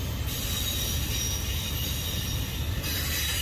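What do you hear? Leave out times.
Union Pacific double-stack intermodal freight cars rolling past: a steady low rumble of steel wheels on rail.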